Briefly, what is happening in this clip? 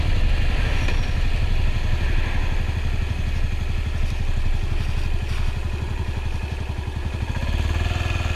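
Yamaha SR400's air-cooled single-cylinder four-stroke engine running steadily.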